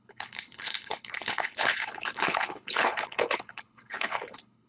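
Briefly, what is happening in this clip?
Foil wrapper of a hockey card pack being torn open and crinkled by hand.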